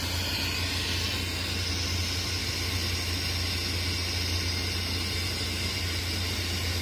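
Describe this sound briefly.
Electric arc welding.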